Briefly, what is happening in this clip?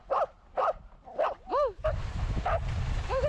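A dog vocalizing excitedly.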